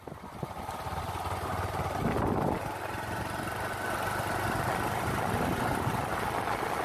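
Motorcycle engine running as the bike moves off and rides along, with wind rush on the microphone; it grows louder over the first two seconds, with a brief louder burst about two and a half seconds in, then runs steadily.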